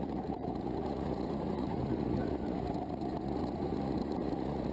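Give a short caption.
Go-kart engine running hard under the driver, its pitch rising and falling again and again as the kart speeds up and slows through the turns.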